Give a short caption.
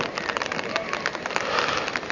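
Rain falling, a steady patter of drops made of many small irregular ticks.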